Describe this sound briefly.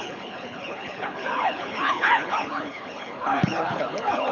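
Footballers' short wordless shouts and calls on the pitch, several in quick bursts.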